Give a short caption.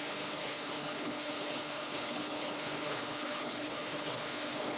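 Wood lathe spinning a thin platter.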